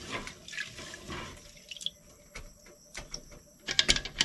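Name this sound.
water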